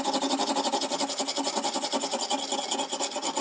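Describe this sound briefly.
A knife blade stroked back and forth along an oil whetstone in a guided sharpening system, making a continuous scraping rasp.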